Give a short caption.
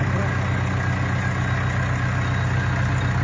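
A 2005 JCB 3CX backhoe loader's four-cylinder diesel engine running steadily at idle, with a low, even engine note.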